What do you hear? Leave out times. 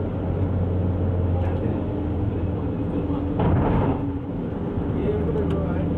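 Car engine and road noise heard from inside the moving car's cabin: a steady low drone whose pitch shifts slowly.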